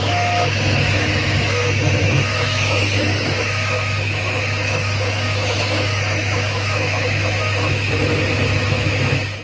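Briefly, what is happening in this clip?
Bambu Lab P1P 3D printer running a print: its fans and motors make a steady hum and whir, with a few short higher tones as the print head moves.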